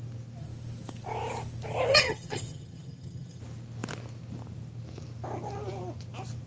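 A small puppy growling and giving a few short, wavering whines and yips while play-fighting with a child who holds it.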